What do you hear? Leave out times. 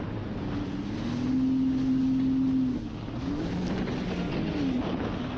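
Jet ski engine running, its pitch rising and falling several times as the throttle is opened and eased.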